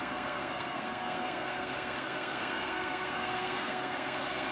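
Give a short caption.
Steady machine hum of running aircraft machinery, a constant whine over a noise bed that does not change.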